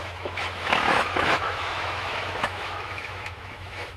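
Spinning reel being cranked to wind in fishing line, a soft steady whir with scattered small clicks and rustles.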